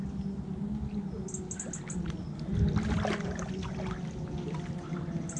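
Lake water sloshing and splashing as a sturgeon is handled in a landing net in the shallow margin, with a louder splash about two and a half seconds in.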